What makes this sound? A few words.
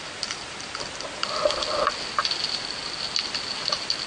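underwater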